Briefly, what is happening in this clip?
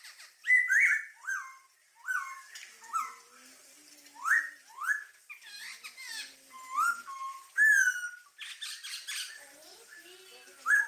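Caged black-throated laughingthrush (poksay hongkong) singing loudly and busily.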